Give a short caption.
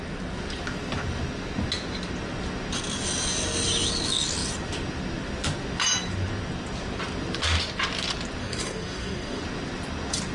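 Sharp knocks and clatter of a kitchen knife and a plastic basket set down on a plastic cutting board during eel filleting.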